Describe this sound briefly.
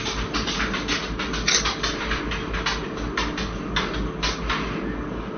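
A spoon scooping granulated sugar from a metal canister and sprinkling it over fruit in a cast-iron skillet: light scrapes and ticks.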